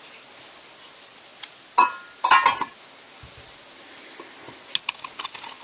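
Small brass and steel model steam engine parts and tools clinking on each other during assembly. A sharp clink about one and a half seconds in rings briefly with a clear pitch, a quick cluster of clinks follows, and light ticks and taps come near the end.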